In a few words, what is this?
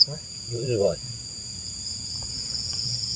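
cricket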